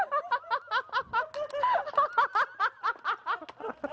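A person laughing in a quick, high-pitched run of chuckles.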